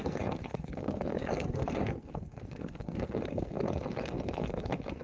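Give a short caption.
Mountain bike rolling down a rocky dirt trail: tyres crunching over gravel and loose stones, with frequent sharp rattles and knocks as the bike bounces over rocks.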